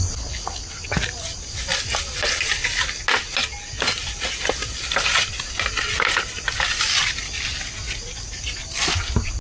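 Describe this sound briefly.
Steady high chirring of insects, likely crickets, with scattered sharp knocks and clicks from handling or work.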